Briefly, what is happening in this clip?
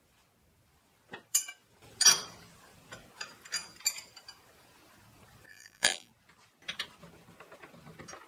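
Scattered metallic clinks and knocks of steel rebar being handled and reset in a cast-iron bench vise during cold bending, with quiet gaps between them. Several sharper strikes ring briefly.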